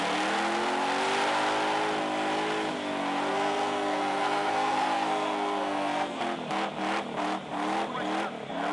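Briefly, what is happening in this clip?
Datsun 200B doing a burnout: the engine is held at high revs while the rear tyres spin on the asphalt with a continuous hiss and squeal.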